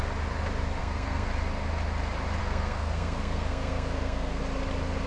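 Lifted Jeep Wrangler Rubicon engine running steadily at low speed with a deep, even rumble as the Jeep crawls over a trail obstacle.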